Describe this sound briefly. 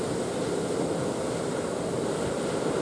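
Typhoon-driven rough sea.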